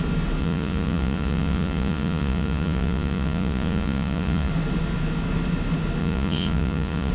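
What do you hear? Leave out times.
Steady drone of a vehicle's engine and road noise during a drive, unchanging in level throughout.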